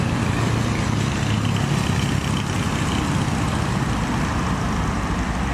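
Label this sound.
truck engine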